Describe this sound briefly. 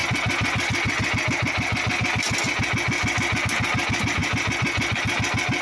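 Engine of an outrigger fishing boat running steadily under way, a fast, even chug that does not change speed.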